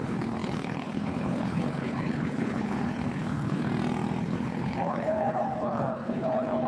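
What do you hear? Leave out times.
Racing go-karts running laps on a dirt oval: a steady engine drone that swells and fades as the karts go round.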